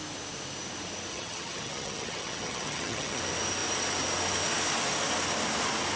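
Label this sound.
train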